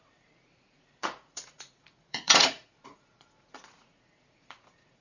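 Scissors snipping at the plastic wrapping on a blind-toy container, then the plastic container being handled and worked open: scattered short clicks and snips, the loudest a brief scraping noise about two and a half seconds in.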